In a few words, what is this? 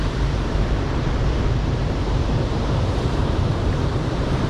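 ocean surf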